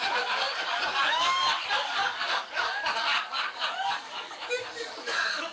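Audience laughter, with a high rising-and-falling call about one and a half seconds in.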